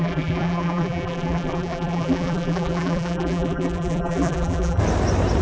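Formation of military helicopters flying low overhead: a loud, steady rotor and engine rumble, with a faint high whine that falls in pitch over the second half as they pass.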